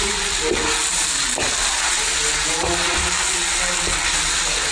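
Beef tibs with onion, tomato and carrot sizzling in a hot black iron wok as they are stirred with a wooden spatula, with the spatula knocking against the pan about four times.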